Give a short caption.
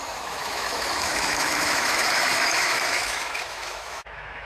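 A Lego model train, a brick-built SBB Re 460 locomotive hauling EuroCity coaches, clattering over plastic brick track. The rapid rattle of its wheels over the rail joints grows louder as it approaches and fades as it passes.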